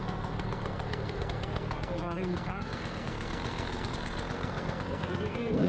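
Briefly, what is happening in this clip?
KTM SX 85's small single-cylinder two-stroke engine running.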